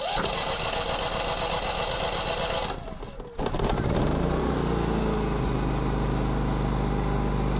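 Champion 3400-watt dual fuel inverter generator's single-cylinder engine started on propane with the electric starter and choke on: the starter cranks for about three seconds, then the engine catches, revs up and settles into steady running.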